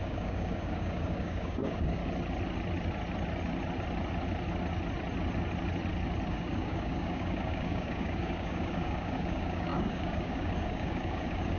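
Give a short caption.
Isuzu tilt-tray tow truck's diesel engine running with its winch drawing a crashed hatchback up the tray.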